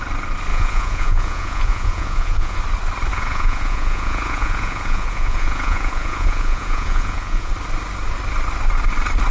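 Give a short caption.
Motorcycle riding over a rocky dirt trail.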